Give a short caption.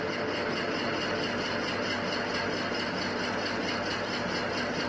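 Steady mechanical background hum and hiss.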